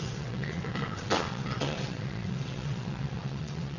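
Paper towel rustling as a long sheet is spread over strawberries on a countertop, with a few brief crinkles, the strongest about one and a half seconds in. A steady low hum runs underneath.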